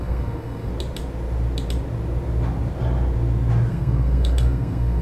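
Computer mouse clicking: three quick pairs of sharp clicks, about one second, two seconds and four and a half seconds in, over a low steady hum.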